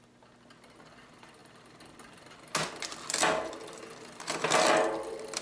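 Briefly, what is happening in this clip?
Bicycle drivetrain turned by hand.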